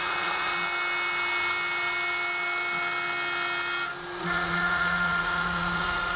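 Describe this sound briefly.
Router spindle on a CNC machine running and cutting a groove in wood, a steady whine with several tones.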